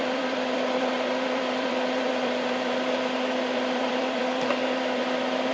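Hakko soldering smoke absorber's fan running with a steady whirring hum, pulling away the wood-burning fumes. One small tick just under four and a half seconds in.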